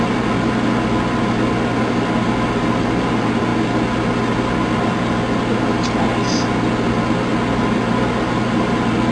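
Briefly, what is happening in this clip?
Microwave oven running with a steady low hum and fan noise, heating a 60-watt light bulb inside.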